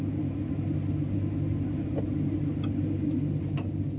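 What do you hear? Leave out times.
Steady low rumble with a hum of several steady low tones, and a few faint clicks.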